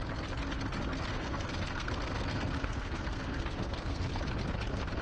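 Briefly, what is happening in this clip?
Sailboat's all-chain anchor rode paying out over the bow roller into the water, a steady, dense metallic rattle.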